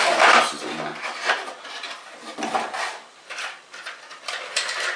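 Cardboard packaging of a CPU cooler and the small parts inside it being handled: scattered rustles, knocks and clicks, the loudest just under half a second in.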